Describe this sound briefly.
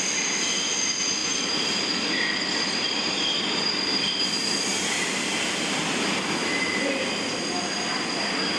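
New York City subway train pulling in on the track across the platform, its wheels squealing in several steady high tones over loud running noise.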